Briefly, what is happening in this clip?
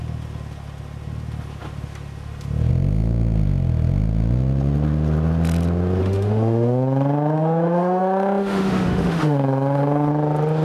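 Infiniti G35 coupe's 3.5-litre V6 through an Exoticspeed titanium and stainless cat-back exhaust, heard from the back of the car. The revs rise and fall a few times.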